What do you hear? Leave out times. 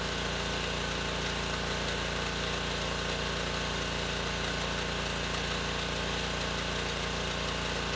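Honda-powered gas pressure washer engine running steadily, driving the pump of a drain jetter while the jetter hose clears a buildup clog in a kitchen drain line.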